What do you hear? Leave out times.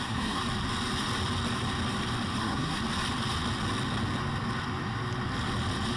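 Arctic Cat two-stroke snowmobile engines running steadily on a ride, heard from a moving sled.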